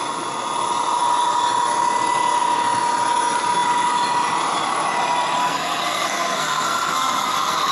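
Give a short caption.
Bachmann Class 57 model locomotive's factory DCC sound decoder playing diesel engine sound through an upgraded pair of small speakers, the engine note rising and falling as it hauls its train.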